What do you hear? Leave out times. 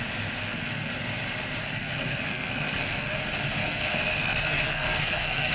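Touring motorcycle's engine running at road speed, heard from the bike itself, under wind rushing past the camera. Both grow gradually louder as the ride goes on.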